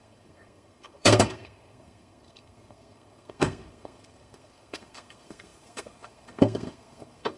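2019 Chevy Silverado pickup's door slamming shut about a second in, the loudest sound. A single knock follows a couple of seconds later, then clunks near the end as the hood latch is released and the hood lifted.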